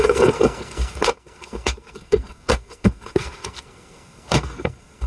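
Plastic sweet tubs being handled: a lid pressed on and the tubs lifted and set down on one another, giving a run of rustling handling noise and then a series of sharp plastic clicks and knocks, the loudest about a second in and another near the end.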